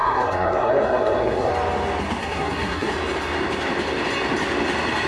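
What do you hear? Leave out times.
A diesel locomotive horn sounds a chord of several notes and drops in pitch as the train passes.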